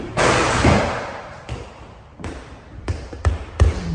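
Mini basketball hoop hit on a dunk attempt: a loud clattering burst from the rim and backboard, followed by a handful of sharp, irregularly spaced thuds from the ball and sneakers on the wooden floor.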